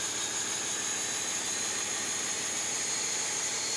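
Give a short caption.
Remanufactured 2009 Cummins ISL 8.9-litre six-cylinder diesel running steadily at idle on a test stand, just after starting, with a steady high whine over the engine.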